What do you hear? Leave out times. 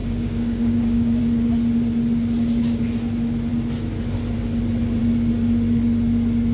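Steady cabin noise inside the airport rail link's electric train under way: an even rumble with a constant droning hum.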